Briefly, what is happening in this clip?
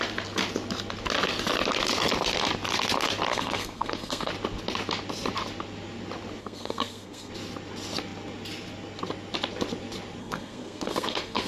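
Handmade paper blind bag crinkling and rustling as it is handled, in irregular bursts, over a steady low hum.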